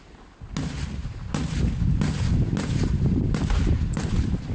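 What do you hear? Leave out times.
Aerial fireworks display: shells bursting in quick succession, dozens of sharp bangs with rumbling echoes between them.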